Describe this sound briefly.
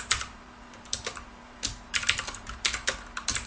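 Typing on a computer keyboard.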